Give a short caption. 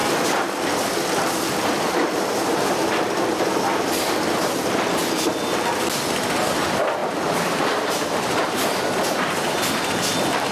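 Sawmill lumber stacking line with its chain-transfer conveyors running: a steady, loud mechanical din full of small clicks and knocks from boards and chains.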